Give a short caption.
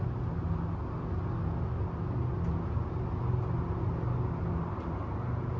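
Cable-pulled hovertrain people mover running, heard from inside the car: a steady low hum over a broad rush.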